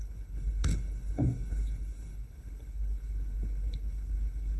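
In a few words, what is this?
computer click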